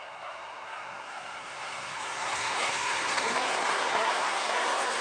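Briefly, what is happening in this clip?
A Japanese level-crossing alarm rings steadily.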